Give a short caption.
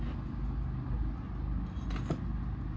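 Scattered clicks and clinks of a screwdriver and small parts as a petrol chainsaw is dismantled by hand, over a steady low background rumble.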